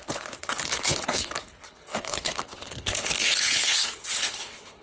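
Shiny red foil wrapper of a Topps Chrome trading-card pack crinkling in rapid crackling bursts as it is pulled open, fading out near the end.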